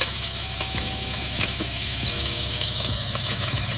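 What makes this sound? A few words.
frying pan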